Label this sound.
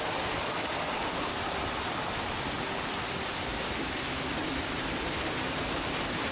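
flowing water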